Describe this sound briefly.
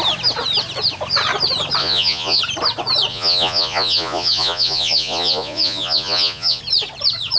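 A flock of chickens feeding.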